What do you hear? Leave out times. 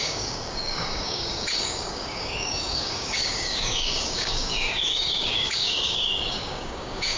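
Great spotted woodpecker chicks begging for food from the nest, a high, continuous chattering that swells and fades in waves, with a few sharp clicks scattered through it.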